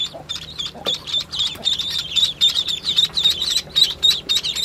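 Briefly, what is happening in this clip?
A brood of ducklings peeping nonstop, many high-pitched calls overlapping into a continuous chorus.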